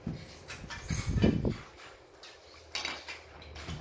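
Hard plastic toy parts clicking and clattering as they are handled, with a louder, low rumbling thump about one and a half seconds in.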